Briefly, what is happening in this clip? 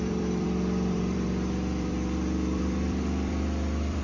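GMC Yukon's 4.8-litre V8 with a straight-piped catback exhaust running on a chassis dyno.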